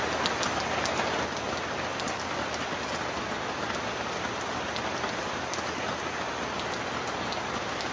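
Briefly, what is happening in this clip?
Heavy rain falling steadily on a metal roof, with scattered sharp drop ticks.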